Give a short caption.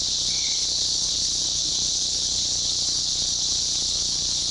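Steady, high-pitched chorus of rainforest insects such as crickets or katydids.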